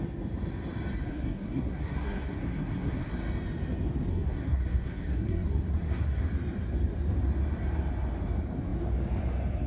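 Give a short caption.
Canadian National freight train rolling past a road crossing: a steady rumble and clatter of steel wheels on the rails, with high ringing tones coming and going above it.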